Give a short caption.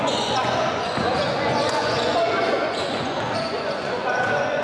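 Echoing basketball-gym hubbub: players' voices overlapping, with a basketball bouncing on the hardwood floor and sharp knocks of play.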